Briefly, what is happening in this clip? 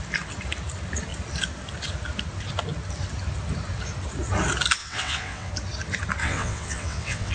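Puppy chewing and crunching a whole raw carrot, with irregular small crunches and clicks of teeth and a few louder bites, over a steady low hum.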